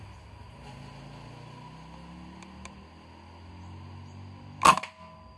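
A single shot from a PCP air rifle about four and a half seconds in: one sharp report with a brief ring after it, over a low steady hum.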